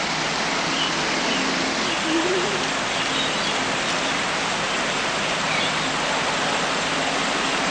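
Steady outdoor background hiss with a few faint high chirps, likely small birds.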